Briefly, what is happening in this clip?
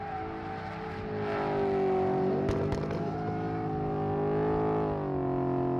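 BMW M62B44 4.4-litre V8 with a straight-piped exhaust, held high in the revs through drifting donuts and a burnout, with tyres screeching.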